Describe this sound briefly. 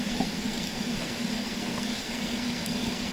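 Wood fire burning in a small box-type camp stove, with a sharp crackle or pop now and then, over a steady low hum and a faint, evenly pulsing insect chirp.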